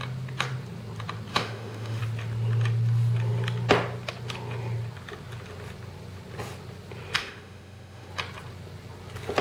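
Small screwdriver clicking and scraping against tiny screws and the metal frame as the hard-drive bracket is screwed down inside a 2010 MacBook Pro, in light, irregular clicks. A low steady hum runs underneath and stops about four and a half seconds in.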